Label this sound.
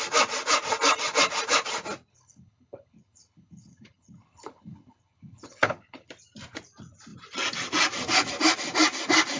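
handsaw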